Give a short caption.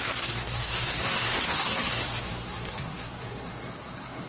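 A plastic bag of cubed ice being pulled out of a store ice freezer.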